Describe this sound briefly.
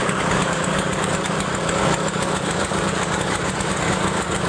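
Small engine driving a chain-driven well-boring rig, running steadily.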